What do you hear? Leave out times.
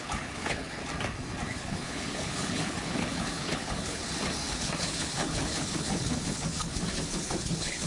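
GWR 57XX pannier tank steam locomotive running past with coaches.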